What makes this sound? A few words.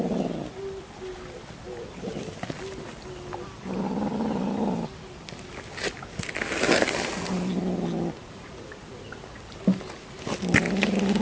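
cat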